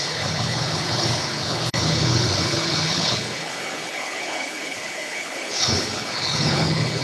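Hand-held hair dryer running, a steady whir and rush of air, aimed close at wet footprints to dry them. The air noise eases off about three seconds in and comes back strongly near the end, with a split-second dropout about two seconds in.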